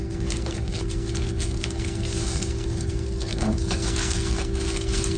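Crinkling and rustling of a thin plastic protective sleeve being pulled off a DJI Mini 2 SE drone remote controller, in short scattered bursts over a steady low hum.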